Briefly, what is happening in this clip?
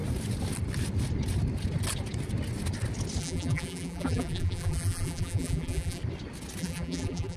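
A low, steady rumble in the background, with scattered light clicks and rustles as small fuel-filter parts and tissue paper are handled.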